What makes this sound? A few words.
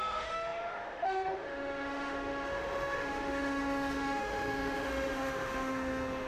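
freight train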